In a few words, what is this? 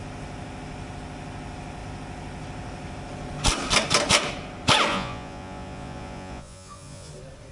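impact wrench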